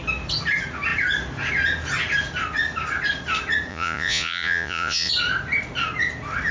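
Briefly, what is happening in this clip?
Cockatiels and lovebirds calling.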